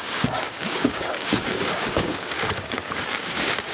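Cardboard box and plastic-foam packing wrap being handled as a headlight is lifted out, rustling and crackling irregularly, with several sharp knocks of cardboard.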